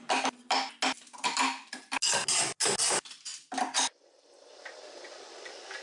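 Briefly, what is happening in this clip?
Steel pipe clamps clanking and clacking as their jaws are slid along the pipes and tightened down on an end-grain cutting board glue-up: two runs of sharp metal knocks.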